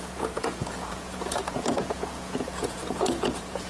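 Scattered light clicks and taps as hands press and settle the Panasonic Toughbook CF-30's front cabinet onto its rear cabinet, with about half a dozen separate clicks, the sharpest about two seconds in.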